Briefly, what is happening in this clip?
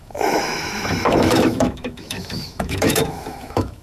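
A landing net and its handle knocking and clunking against a boat's deck and side as a netted fish is brought aboard, with a few sharp knocks between stretches of handling noise.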